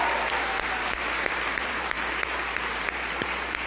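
Audience applauding, with one person's sharp hand claps close to a lectern microphone standing out above it, about three a second. The applause dies down toward the end.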